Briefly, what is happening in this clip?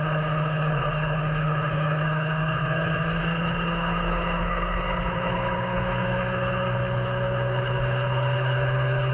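Yamaha Niken's inline three-cylinder engine pulling steadily under load, its pitch rising slowly as the bike gathers speed.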